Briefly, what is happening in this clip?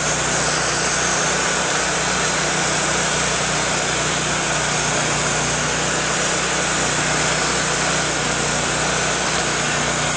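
Wood-Mizer LT40 portable band sawmill running steadily and loudly, its engine and turning band blade giving a steady whine over a hiss.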